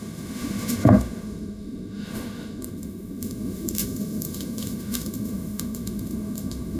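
A hot knife blade melting through a red wax pillar candle: faint scattered clicks and soft squishing over a low steady background rumble, with one single heavy thump about half a second in, the loudest sound.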